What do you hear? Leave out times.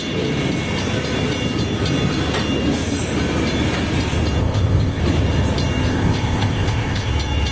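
Freight train of covered grain hopper cars rolling past, its wheels clicking rhythmically over the rail joints.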